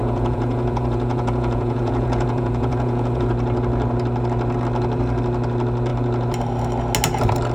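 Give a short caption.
Drill press motor running steadily while a small bit drills through a thin steel plate, with scattered sharp clicks and scrapes as the bit cuts the metal.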